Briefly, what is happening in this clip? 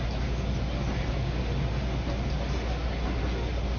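Steady running noise inside a Senseki Line electric commuter train on the move: a constant low rumble under an even hiss.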